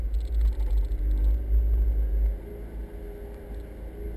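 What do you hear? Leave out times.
A 4x4's engine and drivetrain heard from inside the cabin while driving over soft sand dunes: a heavy low rumble with the engine note going up and down.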